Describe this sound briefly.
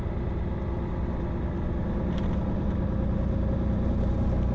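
Engine of a Mercedes-Benz Citaro Facelift city bus running steadily while the bus stands still, idling, with a deep rumble that swells slightly now and then.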